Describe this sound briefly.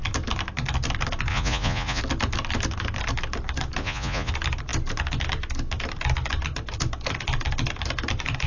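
Typing on a Logitech G Pro mechanical keyboard with Romer-G tactile, non-clicky switches: a fast, steady stream of key clacks with a couple of brief pauses.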